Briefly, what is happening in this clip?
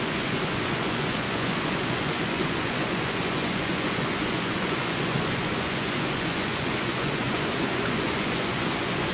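Jungle ambience recording: a steady high chorus of insects over the even rush of small rapids.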